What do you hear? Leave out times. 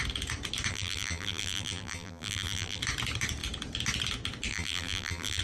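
Fast continuous typing on a SINGAKBD Kohaku R2 custom mechanical keyboard: lubed and filmed Cherry MX Black linear switches on an aluminium leaf-spring plate with a soldered PCB, GMK keycaps and no foam.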